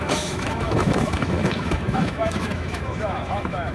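Thumps and knocks of football players' pads and bodies as linemen drive out of their stances in a blocking drill, with the loudest cluster about a second in, over the chatter of many voices.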